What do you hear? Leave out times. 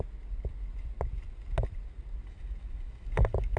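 Mountain bike ridden over a rough dirt singletrack, rattling and clattering with irregular sharp knocks as it bounces over bumps.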